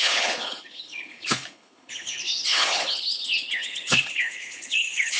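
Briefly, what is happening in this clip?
Birds chirping and singing, with repeated short scrapes and taps from a small trowel working wet cement.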